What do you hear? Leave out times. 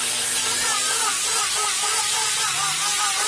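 Electric angle grinder with a round polishing pad, running steadily as it buffs finish into a wooden tabletop. A motor whine wavers with the load, over the hiss of the pad rubbing the wood.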